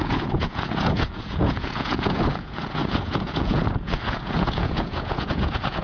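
Gusty storm wind flapping and buffeting a nylon rain tarp overhead and rumbling on the microphone, with many sharp taps of rain on the tarp.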